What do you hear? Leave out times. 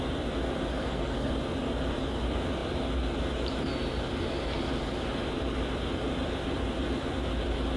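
Coarse Venev diamond sharpening stone rubbed in quick back-and-forth strokes along a steel knife edge, a gritty rasping with a couple of short pauses.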